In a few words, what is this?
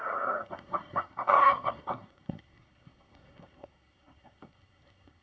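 chicken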